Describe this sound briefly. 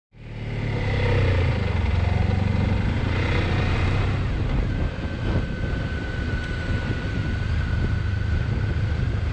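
Honda ST1300 Pan European motorcycle under way, its V4 engine running at a steady pace with road and wind noise.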